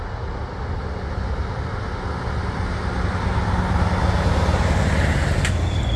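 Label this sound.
truck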